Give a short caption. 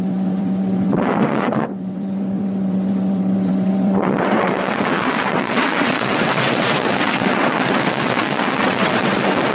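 Motorboat engine running at a steady speed under heavy wind buffeting on the microphone.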